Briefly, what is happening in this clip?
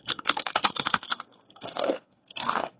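Close-up crunching and chewing of a crispy fried, battered vegetable cracker.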